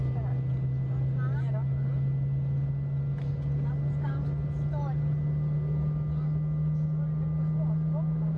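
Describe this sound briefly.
Airliner cabin noise while taxiing: a loud, steady engine hum that rises slowly in pitch, with thin steady whines above it and faint voices in the cabin.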